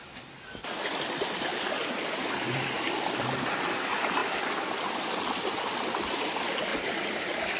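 Shallow rocky stream running over stones, a steady rush of water that starts suddenly about half a second in, after a quiet moment.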